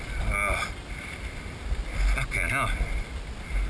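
Two short bursts of a faint, indistinct voice, about half a second in and again near three seconds, over a steady low rumble.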